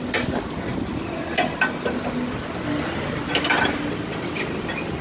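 A few scattered sharp metallic clicks and clinks, about four over several seconds, the first the loudest, above a faint steady low hum.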